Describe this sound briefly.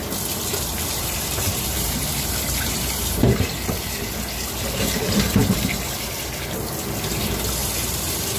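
Water running and splashing into a sink as the first boiling water is poured off parboiled chicken, with a few short knocks.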